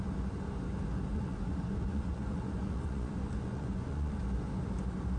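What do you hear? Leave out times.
Steady cabin noise of an Embraer E175 airliner taxiing, heard from a window seat: the jet engines' low rumble at taxi power, with a steady drone held at one pitch throughout.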